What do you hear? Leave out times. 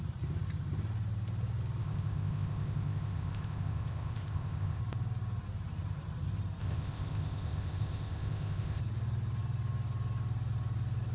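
Off-road vehicle's engine running steadily with a low drone as it drives over grassy, rutted ground.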